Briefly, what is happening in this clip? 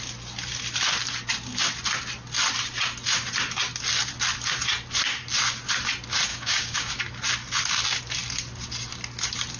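Kitchen knife shredding a head of green cabbage on a cutting board.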